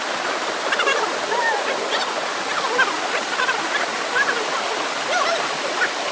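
Small waterfall cascading over rock into a shallow pool: a steady rushing of water.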